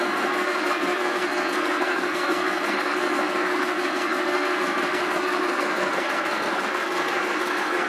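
Rope braiding machine running at production speed, a steady, even mechanical rattle with a constant hum underneath, while braided rope winds onto the take-up spool.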